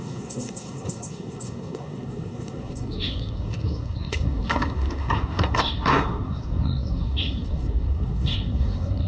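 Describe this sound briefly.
Fingers handling fleshy succulent rosettes.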